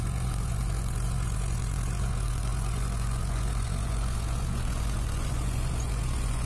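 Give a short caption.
Mahindra Arjun Ultra-1 555 DI tractor's four-cylinder diesel engine running steadily under load while its rotavator tills the soil.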